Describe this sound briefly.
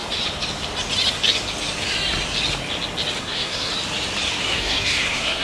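Flying foxes giving high-pitched squeaks and chirps, irregular and overlapping.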